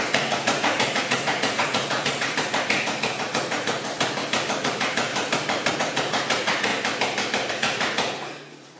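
Rapid chain punches landing on a free-standing punching bag: a fast, even run of thudding hits, one fist after the other, that stops about eight and a half seconds in.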